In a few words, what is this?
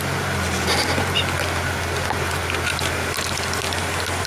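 tweezers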